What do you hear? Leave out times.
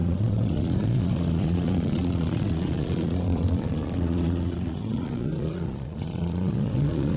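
Several people talking indistinctly at once over a steady low hum.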